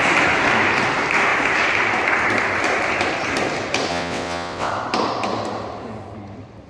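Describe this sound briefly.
Congregation applauding.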